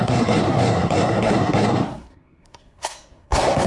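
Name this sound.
gunfire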